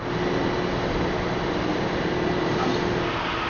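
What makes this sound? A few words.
vehicle noise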